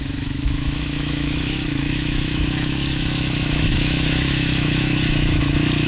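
Trail motorcycle engine running steadily as the bike climbs a rocky track towards the microphone, growing gradually louder as it approaches.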